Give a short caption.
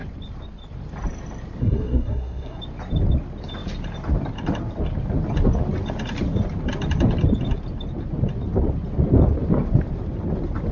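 Military-style Jeep driving along a bumpy dirt forest track: a low engine and chassis rumble under constant rattling and knocking of the body and fittings.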